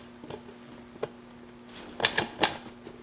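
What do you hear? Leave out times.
Stainless steel exhaust pipe and fittings clinking and knocking as they are handled, in scattered sharp metallic strikes, a few clustered in pairs.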